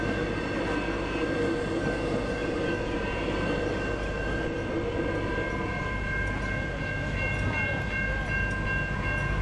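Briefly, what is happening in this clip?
Suburban electric train rolling over a level crossing, wheels and motors rumbling, while the crossing's warning bells ring steadily throughout.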